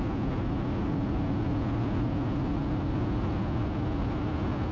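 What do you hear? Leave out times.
Harley-Davidson Road King's V-twin engine running steadily at highway cruising speed, a low drone under constant wind rush, with no change in speed.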